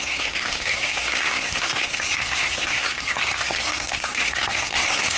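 Oil sizzling in a hot pan: a steady crackling hiss with many scattered small pops.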